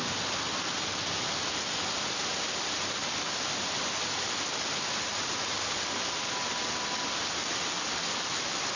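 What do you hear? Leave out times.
Torrential rain hissing steadily on a flooded street, with trucks and cars splashing through the water.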